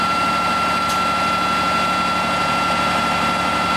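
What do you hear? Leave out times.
1989 Unimog FLU419 SEE's diesel engine running steadily with a constant high-pitched whine over it, while the rear backhoe boom is worked on the hydraulics.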